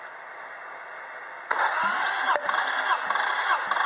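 Toyota 1MZ-FE 3.0-litre V6 turned over on its starter for a compression test. The cranking starts suddenly about one and a half seconds in, a steady whir with a regular beat a little under twice a second. The cylinder 1 gauge reads about 14 kg/cm², a normal compression reading.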